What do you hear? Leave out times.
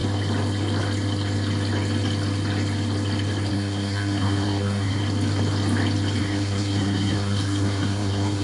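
Beko WTK104121W front-loading washing machine taking in water for the rinse: water running into the drum over a steady low hum.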